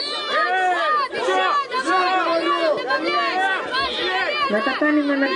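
Many voices shouting at once, raised and overlapping, from the crowd around a children's karate bout; a single voice says a word near the end.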